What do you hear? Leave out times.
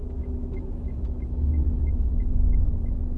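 Low, steady road and engine rumble heard inside a moving car's cabin.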